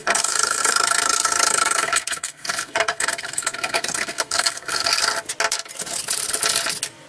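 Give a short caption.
Screwdriver tip scraping a white crusty deposit out of the inside corners of a bare metal lamp housing. It makes a gritty metal-on-metal scratching with rapid clicks, over a faint steady ring from the metal, in long runs with brief pauses.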